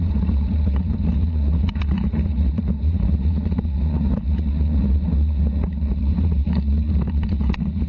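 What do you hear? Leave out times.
Steady, loud low rumble of wind on the microphone of a mountain bike riding a rocky dirt trail, with a few knocks and rattles from the bike over stones.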